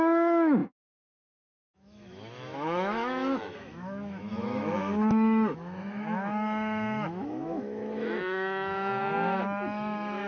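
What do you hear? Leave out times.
Cows mooing: one long moo.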